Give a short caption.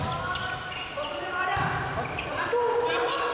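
A volleyball being struck by hands and hitting the hard court floor, sharp slaps scattered through the rally play, with players calling out and talking between hits.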